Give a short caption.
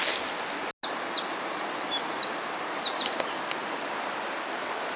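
Mountain stream water rushing steadily.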